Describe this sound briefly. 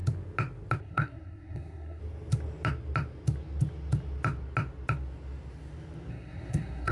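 Wide steel cleaver chopping a heap of sembukan (skunkvine) leaves on a wooden chopping board.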